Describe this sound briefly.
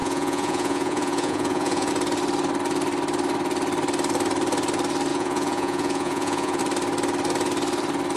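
Steady mechanical whir of a running film projector, even and unchanging, with a constant hum.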